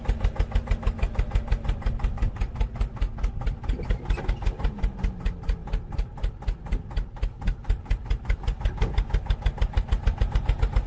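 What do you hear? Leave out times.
Engine sound laid over toy vehicles.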